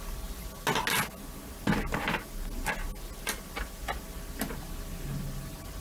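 A run of irregular small clicks and taps, the loudest a double click a little over half a second in, from makeup brushes and plastic cases being handled while a brush is swapped.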